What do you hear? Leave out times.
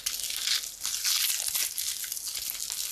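Sticky slime made from mouse-glue paste with polystyrene foam beads being kneaded and pulled apart by hand: faint, irregular sticky tearing and crackling as the beads squash and the still-tacky mass stretches.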